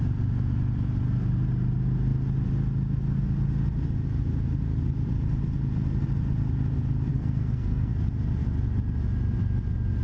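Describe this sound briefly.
Harley-Davidson Road King Special's Milwaukee-Eight 114 V-twin running steadily at cruising speed, heard from the rider's seat with wind rush, a constant low drone with no change in throttle.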